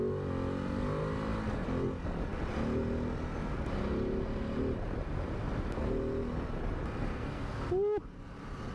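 Ducati DesertX Rally's 937 cc Testastretta V-twin running under throttle while riding, its exhaust note rising and falling with the throttle. There is a short sharp drop in level about eight seconds in.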